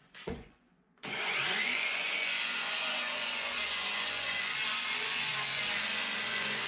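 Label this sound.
power saw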